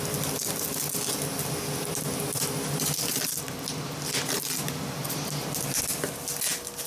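Hands picking and scraping at packing tape on a cardboard shipping box: scattered clicks, taps and scrapes, then a longer stretch of tape ripping away near the end.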